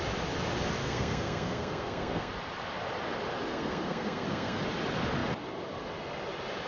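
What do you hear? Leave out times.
Ocean surf breaking and washing up the beach, with wind rushing over the microphone.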